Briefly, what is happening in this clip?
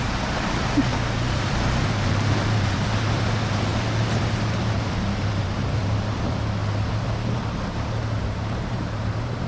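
Nissan Patrol's TD42 4.2-litre straight-six diesel engine running steadily.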